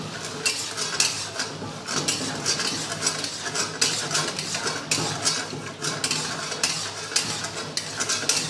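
Metal spatula stirring and scraping through mutton pieces in thick tomato gravy in a karahi (wok), with a quick run of clacks and scrapes of metal against the pan.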